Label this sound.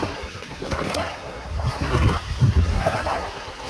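wading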